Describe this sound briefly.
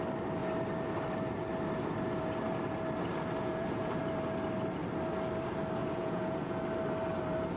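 Boeing 777's GE90 engines and airflow heard inside the cabin over the wing during the landing rollout: a loud, steady roar with one steady whine in it and a fainter, higher whine that falls slowly in pitch.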